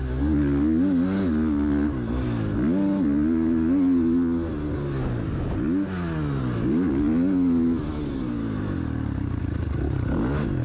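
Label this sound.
dirt bike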